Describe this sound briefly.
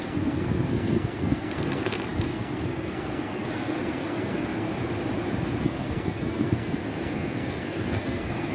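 Rough sea surf breaking on shoreline rocks, a steady rushing wash, with wind rumbling on the microphone.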